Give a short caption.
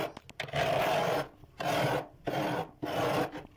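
Big spoon scraping thick, flaky frost off a freezer wall in quick repeated strokes.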